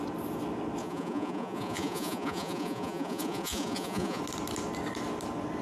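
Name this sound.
plastic wrapper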